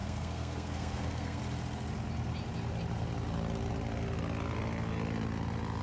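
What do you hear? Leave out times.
Engine of a wooden abra water taxi running steadily, heard from on board as a deep, even hum.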